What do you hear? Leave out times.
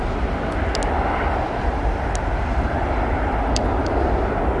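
Airbus A321 jet engines at takeoff thrust as the airliner rolls down the runway and lifts off.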